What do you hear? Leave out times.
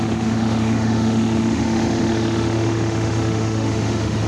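Hitachi Zaxis 520 crawler excavator's diesel engine running at a steady speed, a constant low hum, while the machine swings its upper body around on the trailer.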